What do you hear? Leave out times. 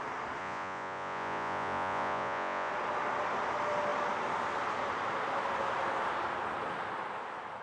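Boeing 737 MAX 8's CFM LEAP-1B turbofan engines running with a steady jet rush as the airliner rolls along the runway.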